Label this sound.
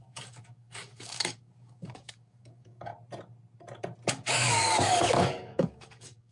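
power drill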